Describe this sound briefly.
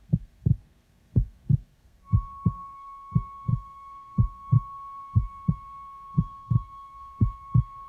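Sound-art composition played over speakers.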